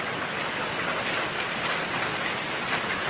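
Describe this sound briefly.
Heavy rain mixed with hail: a dense, steady hiss of rain with scattered sharp ticks of hailstones striking, easing gradually.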